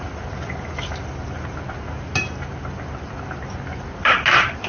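Chicken sizzling softly in a pan of soy sauce, with a light click about halfway through and two loud, short clatters of a plastic spoon against the dishes near the end.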